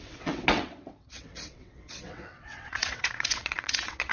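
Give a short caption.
Aerosol spray paint can sprayed in many short hissing bursts, one after another.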